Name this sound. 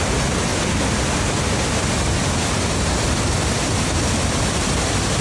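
waterfall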